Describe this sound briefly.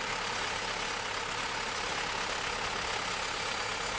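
Engine of a 2001 Ditch Witch ride-on trencher running.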